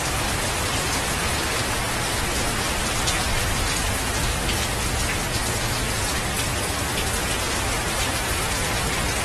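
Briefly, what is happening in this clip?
Steady rain falling.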